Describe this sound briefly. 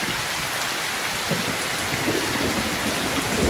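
Heavy rain pouring steadily, with low thunder rumbling several times.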